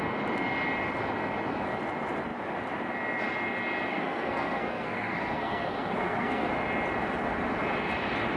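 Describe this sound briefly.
Jet airliner passing overhead: a steady rush of jet engine noise.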